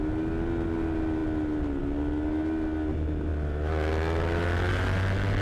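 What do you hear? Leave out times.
Kawasaki Z250's parallel-twin engine through a Prospeed aftermarket exhaust, heard from the rider's seat while riding at steady revs.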